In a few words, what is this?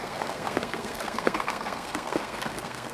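rain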